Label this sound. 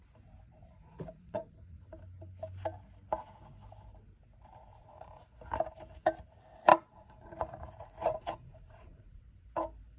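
power tool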